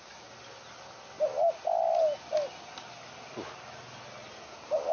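A dove cooing. One phrase of two short notes, a longer rolled coo and a short final note, repeated about three and a half seconds later.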